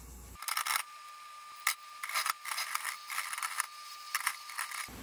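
Water coming to a boil in a stainless steel frying pan on a gas burner: irregular small pops and rattles from about half a second in until shortly before the end.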